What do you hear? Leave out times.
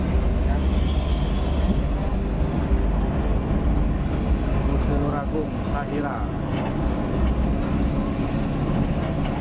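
Bus engines and road noise at highway speed heard from inside a following bus's cabin: a steady low rumble that includes the growling ('ngorok') aftermarket exhaust of the bus just ahead.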